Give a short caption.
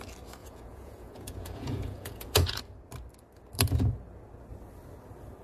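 Clicks and knocks of a Keurig single-serve coffee maker being set up to brew.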